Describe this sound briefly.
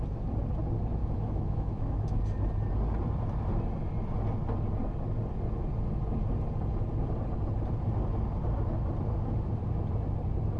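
Semi-truck's diesel engine running with steady road noise, heard inside the cab while driving: a loud, even low drone.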